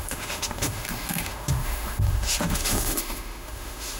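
Small objects handled at close range: a run of light clinks and rattles, with a dull thump at the start and another about two seconds in.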